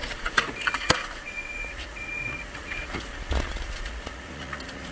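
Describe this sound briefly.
Inside a moving car: several sharp clicks.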